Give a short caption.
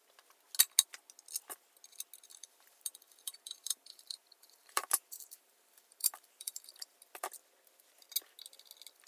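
Small screws and a screwdriver clicking and clinking against a metal chain guard as it is screwed onto a milling machine's table feed housing: scattered light clicks, a few sharper ones.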